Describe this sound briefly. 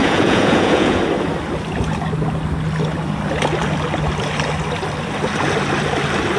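Small waves washing against a rocky shoreline, with wind, in a steady hiss that swells and eases, and a faint steady hum underneath.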